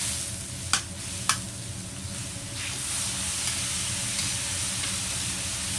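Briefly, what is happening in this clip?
Stir-fried moo shu pork sizzling in a black iron wok over a high gas flame.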